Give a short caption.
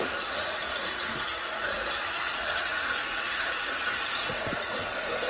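Toto one-piece toilet tank refilling through a newly installed fill valve: a steady hiss of running water.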